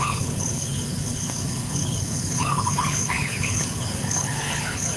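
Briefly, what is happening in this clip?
Rural morning ambience: insects chirp steadily in an even, pulsing rhythm.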